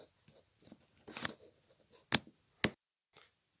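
Handling rustle and small clicks as a shotgun microphone's plug is worked into a phone's earphone adapter, with two sharp clicks about half a second apart near the end. The sound then cuts out completely for about a second as the phone's audio input switches over.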